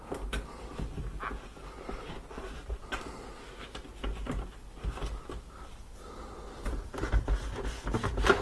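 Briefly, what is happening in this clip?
Paper towel wiping the inside of a hot-air popcorn popper.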